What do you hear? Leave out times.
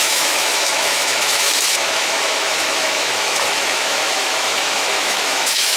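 A steady rushing hiss, like running water.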